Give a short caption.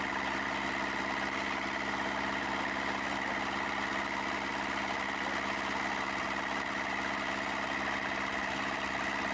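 Engine of an irrigation motor pump running steadily, with the hiss of water spraying from large gun sprinklers.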